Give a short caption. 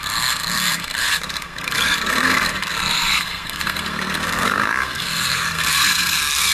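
KTM dirt bike engine being ridden hard over rough ground, heard from the rider's helmet. The revs climb and fall again and again as the throttle opens and closes, with a few sharp rev peaks.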